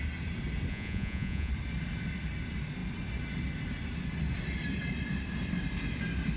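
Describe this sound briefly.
Freight train of open gondola wagons and tank cars rolling past at close range: a steady rumble of steel wheels on rail with a running clatter of wheels over rail joints.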